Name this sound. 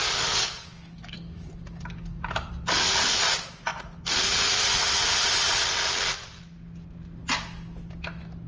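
electric ratchet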